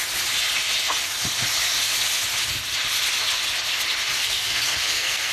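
Potato slices sizzling steadily in melted dairy-free spread while being stirred with a wooden spatula, with a few faint scrapes against the dish.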